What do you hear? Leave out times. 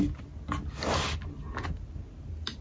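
A person chewing a bite of Japanese plum (sumomo), with soft wet mouth clicks and smacks coming now and then.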